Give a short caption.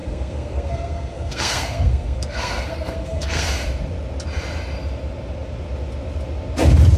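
Seibu 2000 series electric train running, heard from on board: a steady low rumble.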